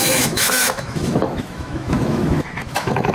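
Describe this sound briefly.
Small wooden car-model parts being handled and fitted by hand: scattered light knocks and clicks of wood on wood and on the bench.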